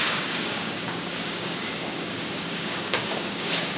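Steady rustling of a faux-leather baseball jacket being pulled on over a cotton tee, with a brief click about three seconds in.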